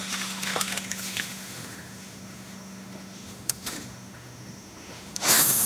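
Water lapping and dripping around a small boat, over a low steady hum that stops about four seconds in and a faint high insect drone. A short, loud rush of noise comes about five and a half seconds in.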